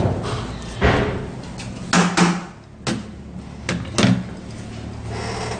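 A yellow plastic sieve and a glass bowl knocking together while blended liquid is strained, about five sharp knocks with two close together in the middle and faint handling noise between.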